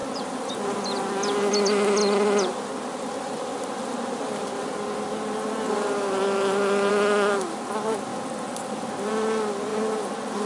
2 foraging bees
deux abeilles noires butinent des fleurs de bruyères en gros plan.
l'une et l'autre, parfois ensemble.
En fond sonore le bruit typique de la congrégation des mâles.
On entend les ajoncs craquer au soleil et quelques oiseaux.
Ile de Groix, Bretagne, France, été 2021
On peut écouter le son de la congrégation des mâles ici:
recorded withe Schoeps cmc6 mk41
recorded on Sounddevice 633
Two black bees (apis mellifera mellifera)are foraging, close up.
Background are flying lots of male bees. Birds, furze cracking at the sun
abeille, bee, beekeeping, bees, britany, butineuse, buzz, buzzing, groix, insect, insects, summer